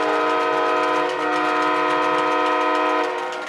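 Arena goal horn sounding for a home goal: one loud, steady chord of several tones held that fades away about three seconds in.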